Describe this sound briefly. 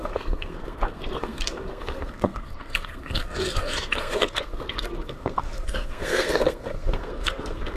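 Close-miked eating sounds: wet chewing and biting of braised sheep's head meat, with many small clicks and a few louder bursts spread through.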